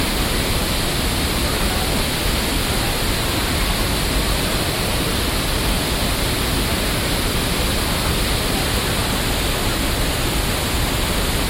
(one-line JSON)
{"title": "十分風景特定區, Pingxi District, New Taipei City - Walking in the Falls Scenic Area", "date": "2016-12-04 11:53:00", "description": "Walking in the Falls Scenic Area", "latitude": "25.05", "longitude": "121.79", "altitude": "185", "timezone": "GMT+1"}